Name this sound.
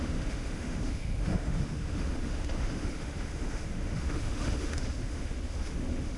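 mountain bike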